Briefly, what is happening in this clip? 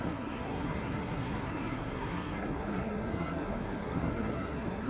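Jet airliner engine noise.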